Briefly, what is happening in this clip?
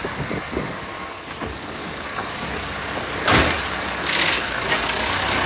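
Diesel engine of an old Volvo BM wheel loader running as it pushes and lifts snow with its front bucket, with several sharp knocks and clanks along the way.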